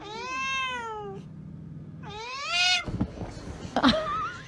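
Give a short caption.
Tabby cat meowing.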